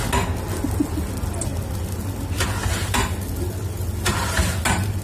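Wood fire crackling inside a pizza oven: a handful of sharp pops, the loudest about half a second in and halfway through, over a steady low rumble.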